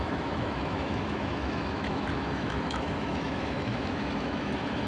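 O gauge model freight train rolling on three-rail track: a steady rumble of wheels and cars, with a few sharp clicks around the middle and one near the end.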